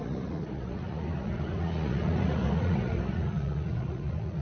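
A machine running steadily with a low drone, loud throughout.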